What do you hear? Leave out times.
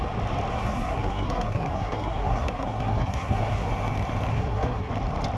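Steady rush of wind over a bike-mounted camera's microphone, mixed with the hiss of road-bike tyres rolling on asphalt at about 40–44 km/h.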